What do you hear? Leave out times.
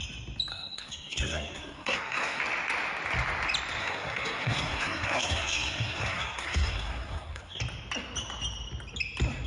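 Table tennis rallies: the plastic ball clicking repeatedly off bats and table, with low thumps between the hits and voices shouting now and then, ringing in a large sports hall.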